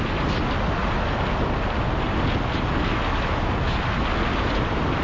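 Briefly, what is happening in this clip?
Steady wind and road noise from a car driving at speed, with wind buffeting the microphone and a few faint ticks.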